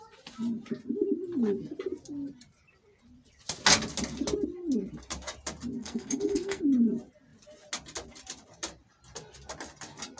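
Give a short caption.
King pigeons cooing.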